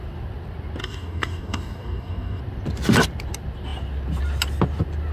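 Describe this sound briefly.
Scattered metallic clicks and clinks of pliers and hose clamps as rubber hoses are worked loose around a car's turbocharger.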